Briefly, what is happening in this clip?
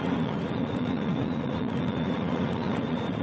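Semi truck's engine and tyre noise heard inside the cab while cruising at highway speed: a steady, unbroken drone.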